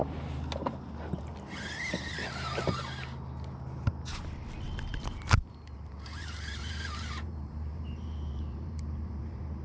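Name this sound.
fishing reel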